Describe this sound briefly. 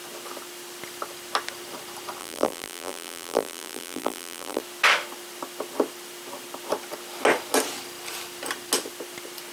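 Scattered faint metallic clicks and taps of steel M14 trigger-group parts being squeezed together against the hammer spring while a roll pin punch is worked to line up the trigger pin.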